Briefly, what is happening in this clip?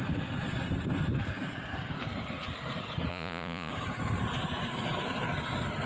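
Gas roofing torch burning steadily as it heats the seam of a torch-on bitumen waterproofing membrane.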